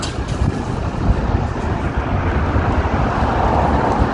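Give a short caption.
Busy city street traffic: cars and trucks passing with a steady low rumble of engines and tyres, and a few brief knocks.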